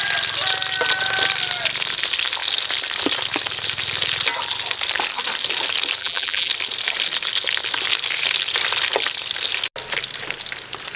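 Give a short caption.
Small whole fish frying in hot oil in a steel wok: a steady crackling sizzle, with a metal spatula now and then scraping and tapping against the pan.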